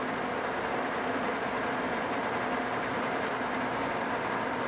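Cincinnati No. 5 heavy-duty vertical milling machine running under power, its 25 HP main drive and geared head giving a steady mechanical drone with a few faint steady hums in it.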